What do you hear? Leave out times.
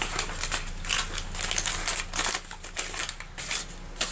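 Crumpled paper banknotes rustling and crinkling as hands pick up, flatten and sort them, a quick run of crisp rustles that goes on throughout.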